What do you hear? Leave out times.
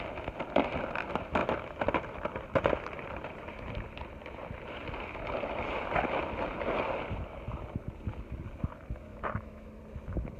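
Large woven plastic sack crinkling and rustling as it is handled, full of sharp crackles.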